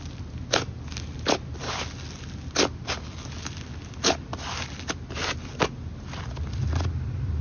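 Soft butter slime pressed and fluffed by hand, giving sharp crackling sizzles, little pops of trapped air, about once a second or so.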